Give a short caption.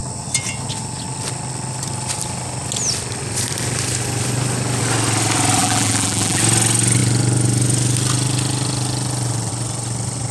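Steady high-pitched chorus of insects, crickets among them.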